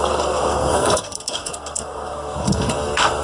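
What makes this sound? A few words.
engine hoist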